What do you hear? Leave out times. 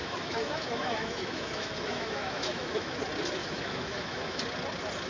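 Street ambience of traffic noise and people talking in the background.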